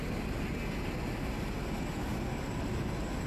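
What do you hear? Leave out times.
Steady low rumble of vehicle traffic.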